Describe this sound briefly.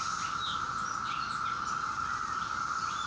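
Chorus of Brood X 17-year periodical cicadas.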